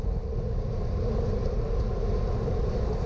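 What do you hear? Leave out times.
Steady rush of wind buffeting a bicycle-mounted GoPro at race speed, with the rumble of tyres on the road underneath.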